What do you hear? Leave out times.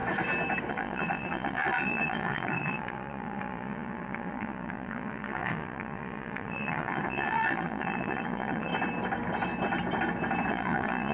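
Sumitomo SH130 crawler excavator's diesel engine running as it moves.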